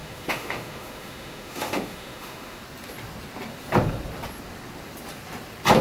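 About five irregular knocks and thuds, a second or two apart, over a faint steady background hiss. The two heaviest thuds fall a little over three and a half seconds in and near the end.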